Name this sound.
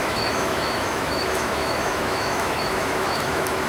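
insects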